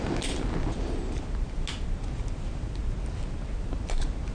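Plastic handling clicks from a Ztylus Z-Prime conversion lens and its flip-up lens cap being pressed and turned in the fingers. There are a couple of short clicks at the start, another about two seconds in, and a quick double click near the end.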